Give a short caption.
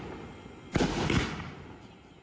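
Pyro Diablo 'Wild Hawg' 33-shot 500-gram fireworks cake firing.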